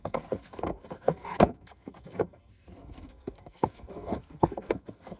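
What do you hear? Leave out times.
Plastic engine cover of a Ford 2.7 EcoBoost being set back over the engine and pressed into place by hand, making a rapid, irregular series of clicks, taps and knocks of hard plastic.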